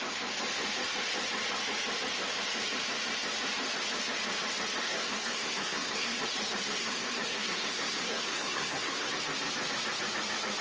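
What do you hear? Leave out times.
Steam locomotive working hard as it approaches and passes: rapid, steady exhaust chuffing under loud hissing steam.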